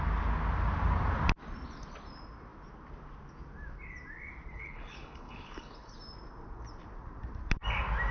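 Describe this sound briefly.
Small birds chirping and singing over a low rumble of wind on the microphone.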